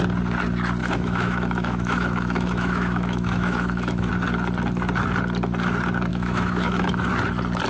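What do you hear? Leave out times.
Small aquarium filter-media rings being rubbed and swished by hand in a bowl of water, with many small clicks and splashes, over the steady hum of a running hang-on-back aquarium filter motor.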